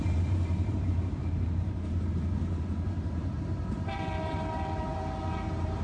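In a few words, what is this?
freight train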